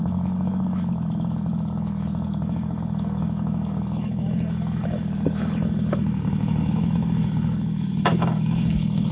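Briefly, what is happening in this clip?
Two-stroke grass trimmer engine driving a long-tail boat propeller, running steadily at part throttle.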